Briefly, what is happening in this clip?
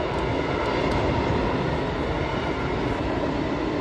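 A freight train of hopper wagons rolling past, the steady rumble and clatter of wheels on the rails.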